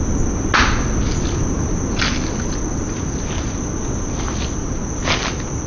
Coastal Forest, Atiu Cookinseln - Coastal Rain Forest at night, no rain.
Soundscape of the coastal rainforest at night. The forest is unique on Atiu with a lush vegetation and a closed canopy. The squealing calls in the recording are from a chattering Kingfisher, a bird species endemic to the Cook Islands. Otherwise there is a host of insects, twigs and leaves cracking and/or falling and of course in the background the ever present roar of waves on the outer reef. Recorded with a Sound Devices 702 field recorder and a modified Crown - SASS setup incorporating two Sennheiser mkh 20 microphones.
Kūki Āirani, 21 July 2012, 21:43